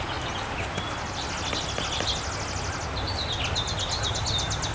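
A small bird's rapid, high, dry trill, given twice, each lasting a couple of seconds, over a steady low outdoor background. A couple of soft clicks come near the middle.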